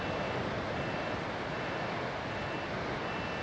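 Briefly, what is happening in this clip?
Distant three-car KiHa 40 series diesel railcar train approaching from a tunnel.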